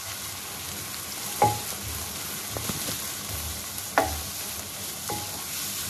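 Chopped onions sizzling in hot oil in a nonstick kadai as they are stirred with a wooden spatula. The spatula knocks sharply against the pan three times, about one and a half seconds in, past the middle and again shortly after.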